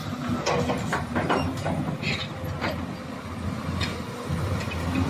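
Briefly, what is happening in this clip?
Heavy-machinery yard noise: a continuous low engine rumble with scattered metallic knocks and clanks, and a few brief high metallic squeals.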